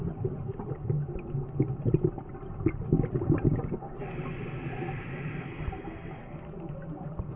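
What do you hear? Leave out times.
Underwater sound through a camera housing.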